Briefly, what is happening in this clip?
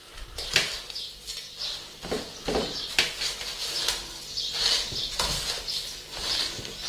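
A hand pressing and patting a chicken breast into dry breadcrumbs in a stainless steel tray: irregular crunching and rustling of crumbs, with a few sharp ticks and knocks.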